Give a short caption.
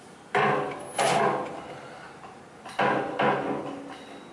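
Cordless drill/driver tightening the screws of a garbage disposal's three-bolt sink mounting assembly: repeated short runs of driving, each with sudden metal clanks and ringing from the mounting ring.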